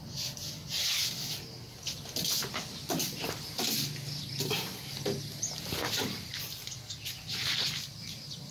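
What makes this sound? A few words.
rooster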